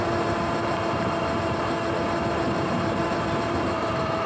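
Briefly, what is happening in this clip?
Sur-Ron electric dirt bike's motor and drivetrain whining, the pitch rising as it picks up speed, holding steady.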